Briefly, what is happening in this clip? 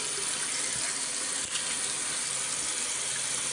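Bathroom sink tap running steadily.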